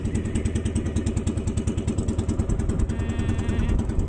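Motorised bangka's engine running steadily with a fast, even beat.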